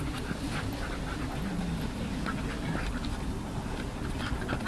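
Dogs panting while they run and play, with scattered short faint rustles and ticks over a steady low rumble.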